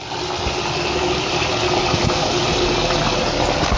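Steady rush of running water, with a sharp knock just before the end.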